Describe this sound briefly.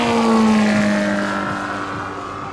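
Engine and propeller of a large RC scale Harvard AT-16 (T-6 Texan) model airplane flying past overhead.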